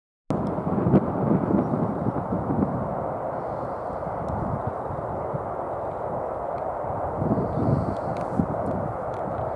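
Wind rumbling and rushing across the microphone, rising in gusts about a second in and again near the end.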